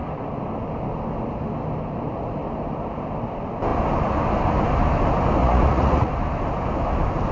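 Road and wind noise from an all-electric Mercedes CLA driving at speed: a steady rush of tyres on asphalt with no engine note. It steps up louder about three and a half seconds in.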